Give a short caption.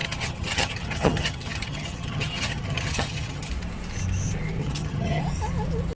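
Low steady rumble of a car heard from inside the cabin.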